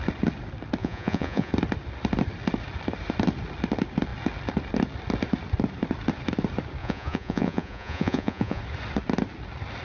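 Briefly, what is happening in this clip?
Fireworks display.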